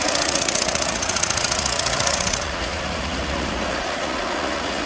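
Boeing 737-800's CFM56 jet engines running as the airliner rolls along the runway: a steady rumble and roar that eases slightly near the end.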